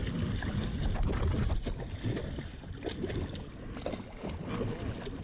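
Water slapping and wind noise around a boat, with splashing and knocks as a hooked kingfish (king mackerel) thrashes alongside and is netted.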